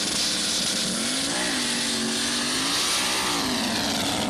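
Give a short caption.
Two Fox-body Mustang drag cars at the starting line, engines revving up and down.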